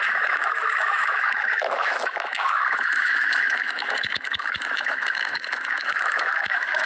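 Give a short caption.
Underwater water noise picked up by a submerged camera: a steady rushing hiss with scattered faint clicks and crackles.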